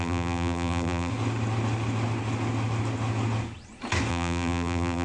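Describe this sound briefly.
Lexmark MB2236adw multifunction laser printer running its power-on self-check.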